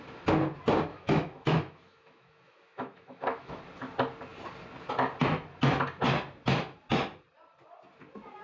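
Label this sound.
wood knocking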